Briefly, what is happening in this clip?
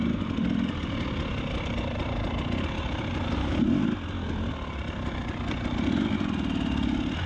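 Dirt bike engine revving up and dropping back over and over at trail speed.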